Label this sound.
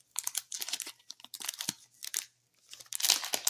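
card pack wrapper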